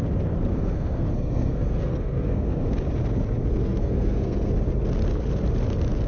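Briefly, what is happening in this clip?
Wind rushing over the microphone of a camera on a moving 2018 Honda Africa Twin DCT, a steady low rush at road speed.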